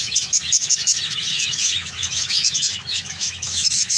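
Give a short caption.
A colony of budgerigars chattering and chirping without pause, many birds at once.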